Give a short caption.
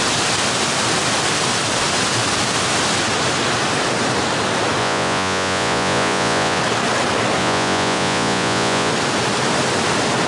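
A tall forest waterfall and the creek running from it make a loud, steady rush of falling water.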